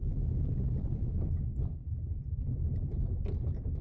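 Car driving on a wet road, heard from inside the cabin: a steady, loud low rumble of engine and tyres, with a few short clicks.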